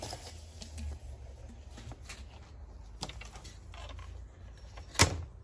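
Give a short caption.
Handling sounds around a portable washing machine and its parts: scattered knocks and clicks of plastic.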